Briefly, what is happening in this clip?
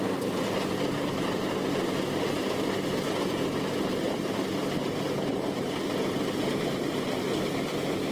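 New Holland combine harvester running steadily as it harvests wheat, its engine holding an even note.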